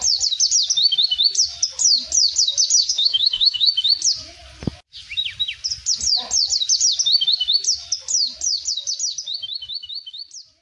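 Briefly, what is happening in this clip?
White-eye (pleci) singing long, fast phrases of high, downward-slurred twittering notes, each phrase ending on a few lower notes, repeated with short breaks.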